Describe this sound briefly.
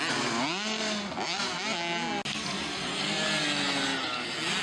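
Small youth motocross bikes of the 65cc class revving hard on a dirt track. Several bikes' engine notes rise and fall as the riders open and close the throttle over the jumps.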